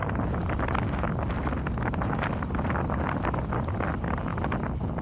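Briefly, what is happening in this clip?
Wind gusting against the microphone, over the steady distant running of a Kubota M6040SU diesel tractor working through a flooded, muddy paddy.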